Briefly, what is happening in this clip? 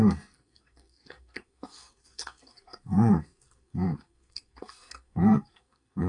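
Close-miked chewing and mouth sounds of someone eating takeout fried rice with a fork, with several short low hums between bites and small clicks from the fork and mouth.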